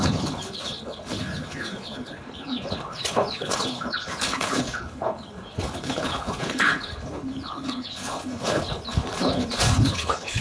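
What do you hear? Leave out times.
Farmyard background of birds chirping and clucking, with scattered rustles and knocks.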